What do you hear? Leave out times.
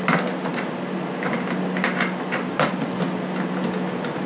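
Irregular light clicks and taps as the side cover and its nut are fitted back onto a Stihl MS 250 chainsaw by hand, over a steady low hum.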